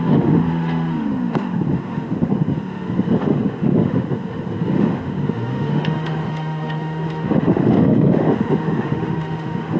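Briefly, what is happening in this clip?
A John Deere garden tractor's engine runs steadily while powering a rear-mounted Wessex rotary tiller through the soil.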